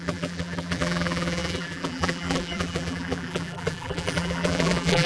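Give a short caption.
Trial motorcycle engine being blipped and revved in repeated short bursts, the pitch rising and falling as the bike is ridden through a section.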